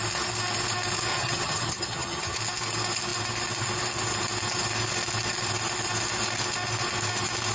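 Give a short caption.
Flux-cored arc welding on a vertical (3G) joint in steel plate: the arc runs steadily without a break.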